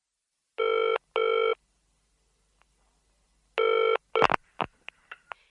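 Telephone ringing in a double-ring pattern: two short rings close together, a pause, then a third ring. A few sharp clicks follow as the receiver is picked up.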